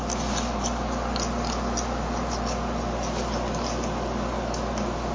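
African grey parrots working at mango pieces: faint, scattered small clicks and scratches of beaks and claws on white PVC perches and plastic food cups, over a steady low hum.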